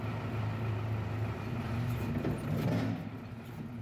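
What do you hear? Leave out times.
Case 580L backhoe's four-cylinder diesel engine running just above idle while the hydraulics raise the backhoe boom.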